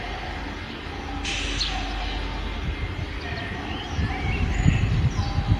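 Small birds chirping in short calls, some rising in steps, over outdoor background noise, with an irregular low rumble growing louder from about four seconds in.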